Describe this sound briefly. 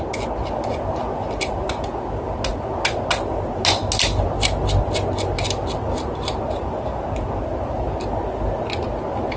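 Small screwdriver working the terminal screws of an air conditioner wall switch: faint scattered clicks and scrapes of metal on metal.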